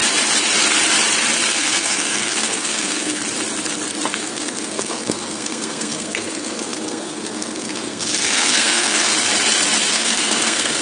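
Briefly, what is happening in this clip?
Sprout chila batter sizzling in hot oil on a pan, a steady frying hiss.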